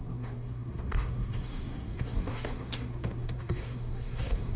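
Computer keyboard keys and mouse buttons clicking in irregular short taps, with one sharper click about a second in, over a steady low hum.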